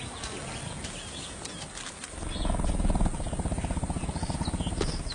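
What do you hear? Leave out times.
Scattered bird chirps.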